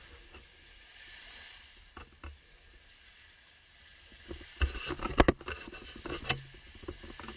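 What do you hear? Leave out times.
Wind buffeting the microphone as a low rumble, with small waves washing against the shore in slow swells of hiss.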